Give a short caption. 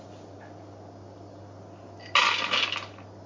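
Kitchenware being handled and set down: a nonstick pan and a food processor's plastic bowl and steel blade.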